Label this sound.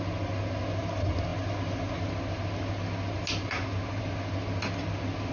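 ladle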